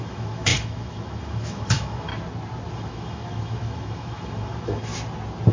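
Light clicks and knocks of dishes being handled, then two dull thumps near the end as the egg bowl is set down on the table, over a low steady hum.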